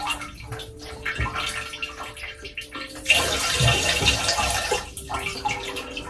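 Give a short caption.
Water gushing and rushing in two spells.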